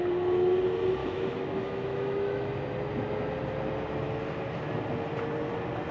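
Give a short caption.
Interior running noise of a JR 313 series electric multiple unit: the traction motors' whine, several tones together, rises slowly in pitch as the train gathers speed, over a steady rumble of wheels on rail.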